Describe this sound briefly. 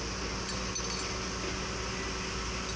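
Diesel engine of a crawler excavator-based piling rig running steadily, with a few isolated knocks.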